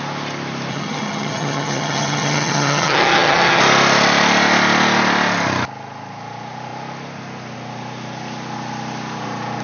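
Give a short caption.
A 2014 Polaris ACE's single-cylinder 327cc engine running as the machine drives through tall grass.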